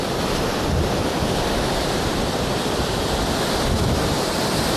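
Storm surf on Lake Superior, whipped up by a nor'easter gale, rolling in and breaking on an icy, rocky shore, with strong wind rushing over the microphone. There are two heavier low surges, one about a second in and one around four seconds in.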